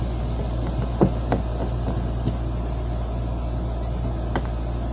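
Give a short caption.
Scattered light clicks and taps of a screwdriver and metal model-train track being handled and adjusted by hand, over a steady low hum.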